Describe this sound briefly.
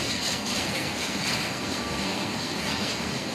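Freight train of tank cars rolling past: a steady, even noise of steel wheels running on the rails.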